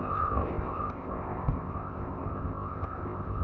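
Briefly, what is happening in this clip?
Fat-tire e-bike on the move on asphalt.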